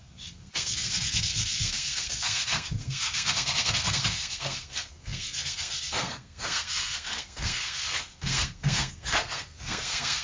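Cloth rag rubbing back and forth over a wooden sign, wiping in wood stain: a steady scrubbing hiss from about half a second in, breaking into separate strokes in the second half.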